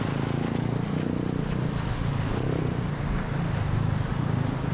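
Steady rushing noise of an InMotion V10F electric unicycle being ridden over a wet road: the tyre hissing on the wet surface, with wind on the microphone.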